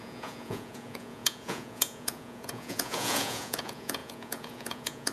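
A metal spoon stirring powder into hot liquid in a Pyrex glass measuring cup, clinking irregularly against the glass, with a short hiss about halfway through.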